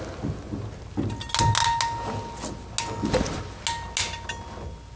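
Ratcheting wire crimper clicking as it closes on a spade connector: a quick run of clicks about one and a half seconds in, then single sharp clicks about three and four seconds in. It is re-crimping a connector that had pulled off the wire.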